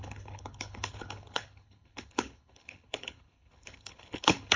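Clear plastic toy packaging crinkling and crackling in irregular snaps as a capuchin monkey bites and pulls at it to get it open, with the loudest crackles near the end.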